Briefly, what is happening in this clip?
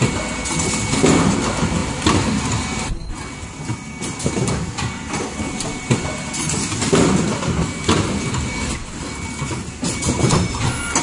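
Automatic cup mask production line running: its pneumatic stations and indexing chain conveyor clatter steadily.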